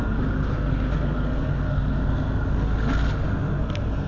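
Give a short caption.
Mercedes-Benz Citaro city bus's rear-mounted engine idling as the bus stands still.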